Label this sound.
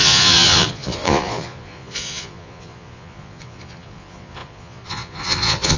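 cordless drill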